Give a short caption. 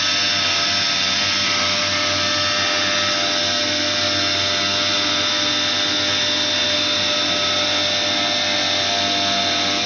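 Electric spindle of a 4-axis CNC router running at high speed while it drills holes in a curved wood panel: a loud, steady whine over a rushing noise.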